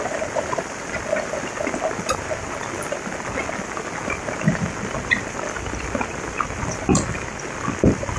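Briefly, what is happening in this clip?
Light rain falling.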